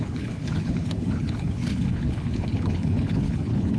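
Thunder rolling: a low, steady rumble.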